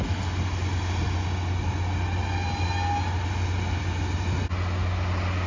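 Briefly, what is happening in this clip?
Freight train of flatcars rolling slowly past, with irregular clanks and knocks from the cars over a steady low drone.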